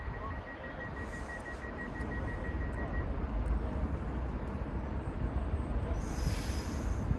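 A train approaching on the line, a low rumble slowly growing louder, with a short hiss about six seconds in.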